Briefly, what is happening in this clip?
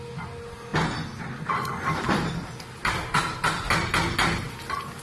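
Excavator breaking up a concrete bridge.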